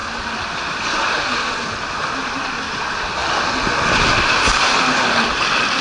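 Water rushing under a rider's inflatable tube as it slides down a water slide chute, then loud splashing and churning as the tube shoots out into the splash pool about four seconds in.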